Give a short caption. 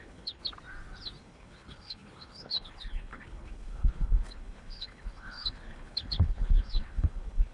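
Small birds chirping over and over, short quick downward-sweeping notes, faint against a quiet outdoor background.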